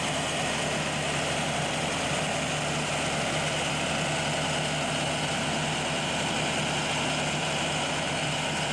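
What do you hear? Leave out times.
Ambulance engine idling with a steady, even drone.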